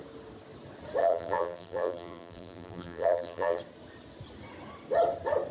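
A dog barking in short runs of two to four barks, about every two seconds.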